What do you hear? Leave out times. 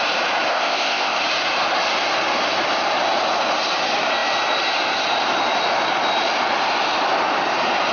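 Boeing 737-800's twin CFM56-7B turbofan engines on the takeoff roll.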